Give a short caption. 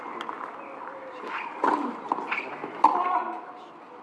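Tennis rally on a clay court.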